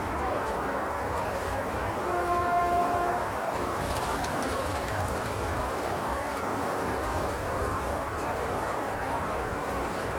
Morasko, forest path - shrivelled leaves
recorder pointed towards small forest, close to a bunch of dried leaves, lots of bird and insect activity in the forest due to very mild weather.